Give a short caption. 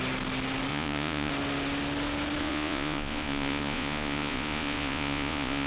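Motorcycle engine heard from a camera mounted on the bike.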